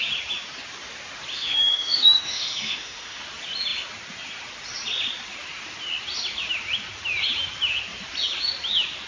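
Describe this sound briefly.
Several songbirds singing in woodland, a continuous mix of overlapping chirps and short trilled phrases.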